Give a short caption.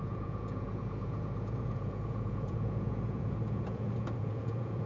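Truck's diesel engine droning with road noise, heard from inside the cab while driving.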